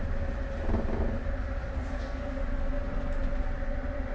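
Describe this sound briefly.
Steady low drone of a ferry's engines and hull vibration heard inside the ship, with a constant hum.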